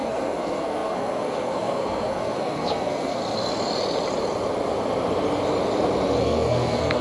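Steady vehicle noise that grows louder near the end as a low hum comes in.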